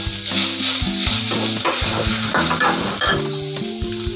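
Grated cabbage sizzling in hot oil in a metal kadai while a flat metal spatula stirs it, scraping against the pan, with a few sharper scrapes a little past the middle. The cabbage is being fried with the ground spices just added.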